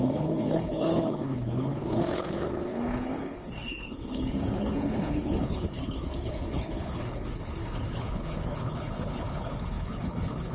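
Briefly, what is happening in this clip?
Ford Mustangs revving as they pull away.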